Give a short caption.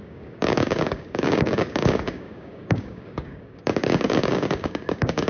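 Aerial fireworks shells bursting in rapid volleys, each a cluster of sharp bangs and crackling.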